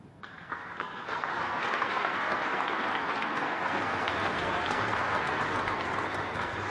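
Audience applauding: scattered claps start about half a second in and build into steady applause.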